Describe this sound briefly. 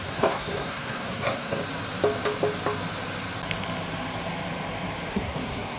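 Chopped leeks and tomatoes sizzling in oil in a stainless-steel pot, with scattered knocks and clinks as the vegetables are scraped in off a knife and stirred.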